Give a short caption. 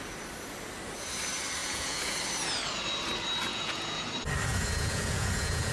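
Dyson cordless stick vacuum running with a steady high whine.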